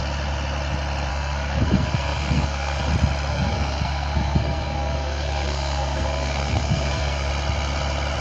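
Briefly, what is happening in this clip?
Distant tractor engine running steadily as it pulls a plough, heard as a low, even drone. A few short low thumps come and go.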